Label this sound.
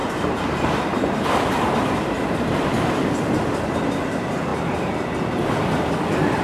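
freight train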